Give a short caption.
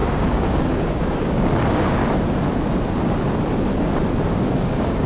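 Motorbike riding at speed, heard mostly as loud, steady wind rush buffeting the rider-mounted camera's microphone, with engine and road noise under it.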